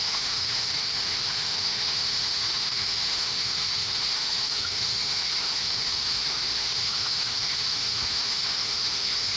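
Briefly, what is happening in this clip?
Garden hose spray head showering water onto a steel hammer head held in tongs and splashing into a bucket of water: a steady, even hiss of spray and churning water. This is a spray quench, hardening the 1045 steel hammer.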